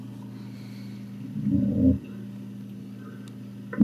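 A steady low electrical hum during a pause in the call audio, with one brief low vocal sound from the caller about halfway through.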